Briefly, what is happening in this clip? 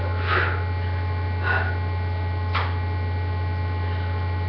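Steady low electrical mains hum.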